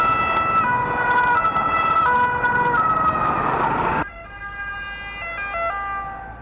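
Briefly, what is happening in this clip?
Loud two-tone emergency siren alternating between a high and a low note.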